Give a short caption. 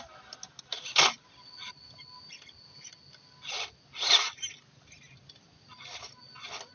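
Scale RC crawler trucks (WPL C24 pickup and MN99S Defender) climbing over rock: a thin, steady whine of the small electric motors and gearboxes, with repeated sharp scrapes and knocks as the tyres and chassis scrabble on the stone.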